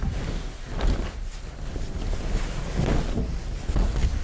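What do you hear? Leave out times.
Fabric being shaken out and spread on a cutting table: rustling cloth with scattered light knocks and taps.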